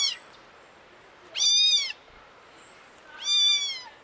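Young black-and-white kittens mewing: three high-pitched meows, each about half a second long, roughly two seconds apart.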